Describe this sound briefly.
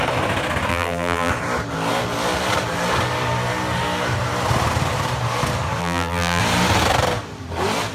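Burnout car's engine revving hard as its rear tyres spin on the pad, with a loud hiss and screech of tyre noise.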